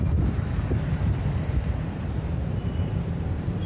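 Motor scooter being ridden along a city street: its small engine running steadily under a dense rumble of road and traffic noise.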